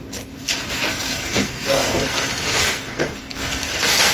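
Thin clear plastic sheeting rustling and crinkling as it is handled and lifted, with a few light knocks as a metal step ladder is climbed. The rustle is loudest near the end.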